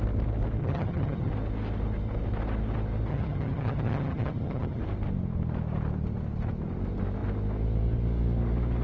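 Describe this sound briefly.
Motorcycle engine running while riding, with wind noise on the microphone. The engine note drops and picks up again several times as the rider slows and accelerates.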